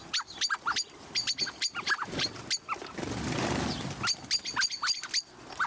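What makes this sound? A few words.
blackbird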